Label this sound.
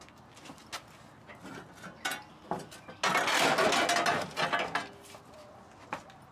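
rummaging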